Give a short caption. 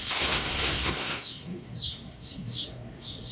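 Fabric rustling and handling noise as a jacket is picked up and pulled on over the head.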